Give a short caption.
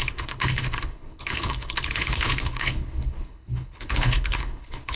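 Typing on a computer keyboard: quick runs of key clicks.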